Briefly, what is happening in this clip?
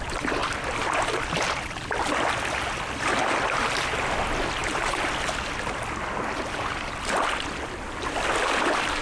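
Small waves on a calm sea lapping and splashing.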